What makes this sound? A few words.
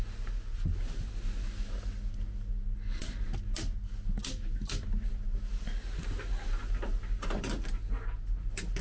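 clicks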